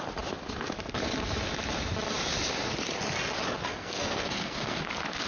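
Rustling of a nylon winter suit and fishing gear being shifted about, with scattered clicks and knocks and a louder knock about a second in.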